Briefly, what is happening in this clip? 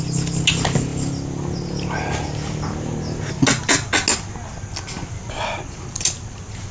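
Close-up eating sounds of juicy wild fruit.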